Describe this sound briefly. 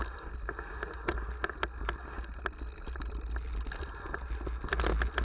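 Mountain bike clattering and rattling over a rocky trail, with irregular sharp knocks and jolts. Under it runs a heavy low rumble of wind and vibration on the action camera's microphone.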